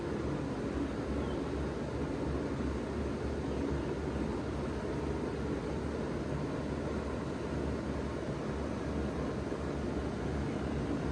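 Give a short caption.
1996 Bard 3-ton wall-hung heat pump running steadily in cooling mode: a constant low hum from the compressor under the even rush of the condenser fan.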